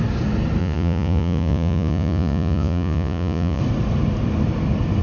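Road noise inside a moving car's cabin: a steady low rumble from the tyres and engine while driving on a paved road.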